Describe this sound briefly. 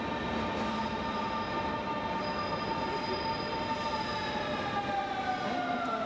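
Electric S-Bahn train running with a steady motor whine over the noise of the wheels.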